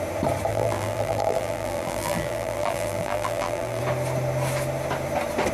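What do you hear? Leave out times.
Wooden rolling pin knocking and rolling on a floured stainless steel worktop while hands pat and press bread dough flat: scattered sharp taps and knocks, over a steady hum.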